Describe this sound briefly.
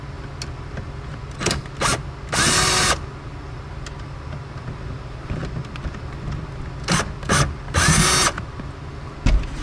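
Cordless drill/driver with a Torx T25 bit unscrewing the fasteners that hold a car's lower dash trim panel.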